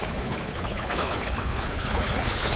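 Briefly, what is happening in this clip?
Wind rumbling on the microphone over small waves lapping at the riverbank, a steady noisy background with no clear single event.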